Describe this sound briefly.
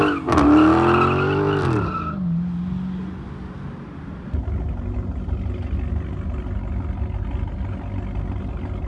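Muscle-car V8 engines revving hard during burnouts and donuts, the revs sweeping up and down again and again, with tyres spinning and squealing on the pavement.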